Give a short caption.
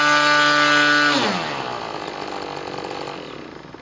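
O.S. 120AX Special two-stroke glow engine swinging a 16x8 propeller, running steadily at full throttle.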